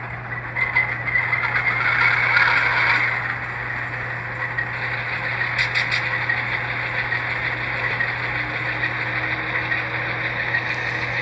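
Diesel prime-mover sound from a SoundTraxx DCC sound decoder, played through the HO-scale locomotive's small onboard speaker: it surges for a few seconds, then settles into a steady idle. A couple of sharp clicks come near the end.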